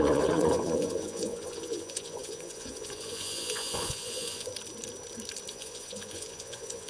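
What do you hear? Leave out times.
A scuba diver breathing through a regulator.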